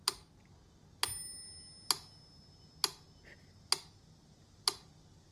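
Mechanical metronome ticking steadily, a little faster than one tick a second, with its bell ringing once about one and a half seconds in and fading out over the next two seconds.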